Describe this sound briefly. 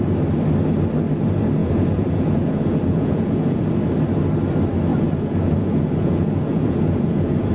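Boeing 737-300's CFM56 jet engines at idle, heard from inside the cabin as a steady low hum while the aircraft waits or taxis slowly.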